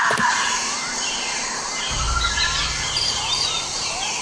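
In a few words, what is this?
fox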